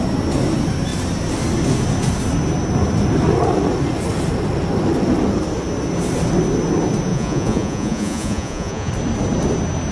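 Jet noise from a JF-17 Thunder fighter's turbofan engine in flight: a continuous low rumble with slow wavering swells as the jet moves across the sky.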